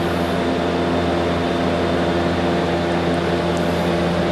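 A machine's motor running steadily: a constant hum of several tones with an even rushing noise over it.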